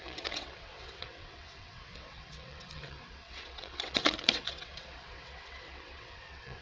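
Hard plastic building-toy pieces clicking and clacking together as they are handled, with a quick cluster of louder clacks about four seconds in. A steady low hum runs underneath.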